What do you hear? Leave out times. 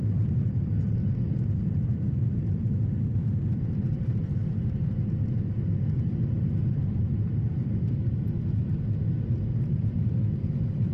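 Steady roar of a passenger jet's engines and rushing air heard inside the cabin during the climb after takeoff, with a faint steady hum running through it.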